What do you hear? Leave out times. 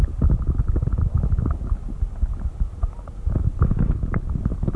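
Muffled low rumbling and gurgling of water moving around a submerged GoPro.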